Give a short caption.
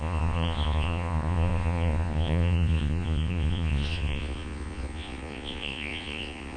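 Small birds chirping again and again over a steady low background rumble.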